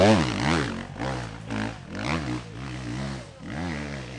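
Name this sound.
dirt bike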